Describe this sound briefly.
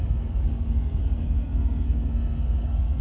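Truck engine idling, a steady low rumble with a constant hum.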